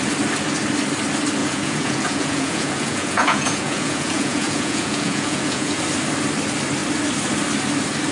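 Vegetables sizzling steadily as they are stir-fried in a wok over a gas flame, with a spatula stirring through them. A short metallic clink about three seconds in.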